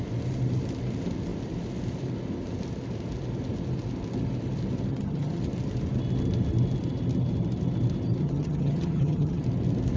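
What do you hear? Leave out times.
A car driving on a wet road in rain, heard from inside the cabin: a steady low rumble of engine and tyre noise under the hiss of rain.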